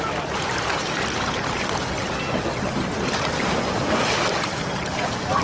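Water splashing and spraying as an elephant blows water from its trunk and splashes in a shallow river: a steady, even splashing noise with no separate strikes.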